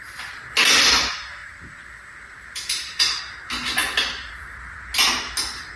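Hand tools and hardware being handled in a workshop: one sharp loud knock about half a second in, then a run of lighter clicks and clacks.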